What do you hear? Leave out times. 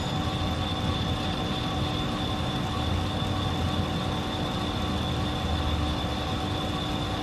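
Metal lathe running with a boring bar cutting the bore of a 1-inch mild steel plate part on the face plate.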